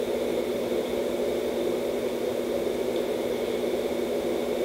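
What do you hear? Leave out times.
Steady indoor background noise: a constant low hum with hiss, unchanging throughout.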